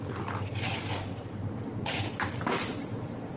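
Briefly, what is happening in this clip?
Long-handled broom sweeping a hard floor.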